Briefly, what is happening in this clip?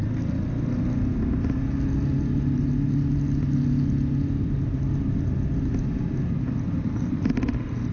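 Vehicle engine running while driving over a rough track, with a steady low rumble.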